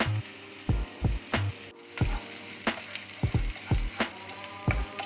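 Hot butter and oil sizzling in a frying pan as dried curry leaves are tempered in it with mustard seeds and ginger-garlic-green chilli paste, stirred with a wooden spatula. Irregular sharp knocks and pops sound over the steady sizzle.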